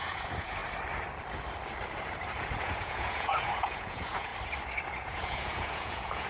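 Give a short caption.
Freight train led by Alco diesel locomotives rolling slowly in reverse: a steady low rumble of engines and wheels on rail.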